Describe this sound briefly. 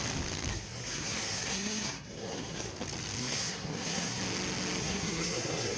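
Demolition derby cars' V8 engines, heard from the roof of one of the cars, revving up and dropping back again and again, several revs overlapping.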